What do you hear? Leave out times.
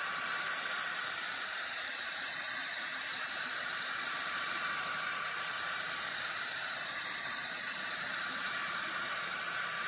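Sculpfun S30 Pro diode laser engraver at work on plywood: a steady hiss of rushing air from the air assist and cooling fan, with a faint whine from the stepper motors.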